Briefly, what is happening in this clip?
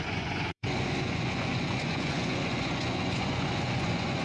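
A light diesel truck's engine running under load in deep mud.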